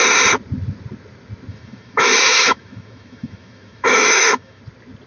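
Young barn owls giving raspy begging hisses, each about half a second long and repeated about every two seconds: three in a row, with a fourth starting at the very end.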